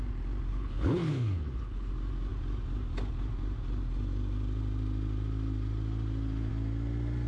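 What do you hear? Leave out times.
Suzuki GSX-R1000's inline-four engine under way at moderate revs. Its pitch rises slowly and drops back a couple of times.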